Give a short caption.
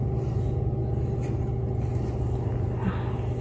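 Steady low mechanical hum with a few faint ticks.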